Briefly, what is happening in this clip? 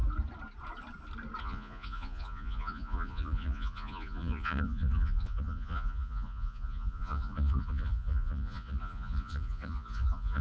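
Underwater sound picked up by a diver's camera: low, uneven rumbling of water moving against the housing, with a steady thin whine.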